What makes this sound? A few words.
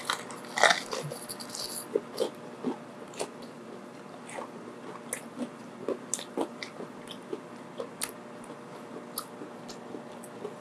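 eating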